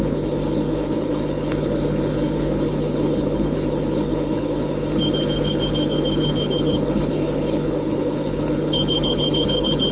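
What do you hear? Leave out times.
A bedside alarm beeping in four bursts of rapid high beeps, the last two louder than the first two, over a steady low hum of room tone.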